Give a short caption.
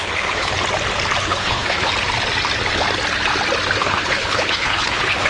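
Pondless waterfall running: water splashing and trickling steadily over stacked boulders and river cobbles.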